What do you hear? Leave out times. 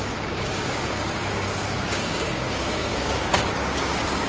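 Packaging-line machinery in an electrode factory running steadily: a constant mechanical noise.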